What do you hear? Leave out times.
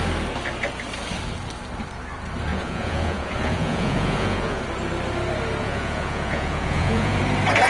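Propane forklift engine running as the forklift drives and maneuvers, its pitch rising and falling several times as it revs.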